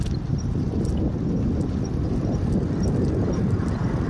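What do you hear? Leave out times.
Wind buffeting the microphone and tyre rumble from a bicycle rolling along city pavement, with scattered light knocks and rattles from bumps and a faint regular ticking.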